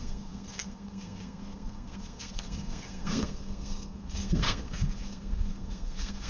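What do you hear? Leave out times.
Cardboard gatefold LP jacket handled, opened out and folded shut: scattered soft rustles and light taps, over a faint steady hum.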